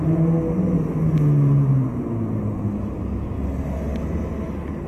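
Car driving past on the street: its engine hum swells to its loudest in the first two seconds, dropping slightly in pitch as it goes by, then eases into a steady low traffic rumble.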